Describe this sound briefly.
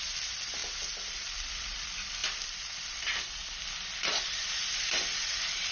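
Ridge gourd flower buds sizzling in oil in a metal kadhai while a spatula stirs them, with occasional sharp clicks and scrapes of the spatula against the pan. The sizzle gradually quietens.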